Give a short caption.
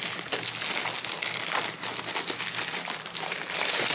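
Thin plastic packaging bag crinkling and rustling in irregular crackles as hands unwrap a drone remote controller from it.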